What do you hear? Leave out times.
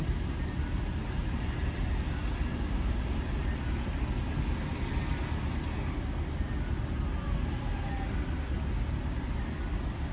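Steady low rumble heard from inside a car waiting at a city junction, with cross traffic passing in front.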